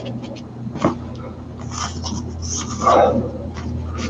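Trading cards in a small stack being shuffled and slid against each other by hand: soft scraping with a sharp click about a second in and a louder rustle about three seconds in.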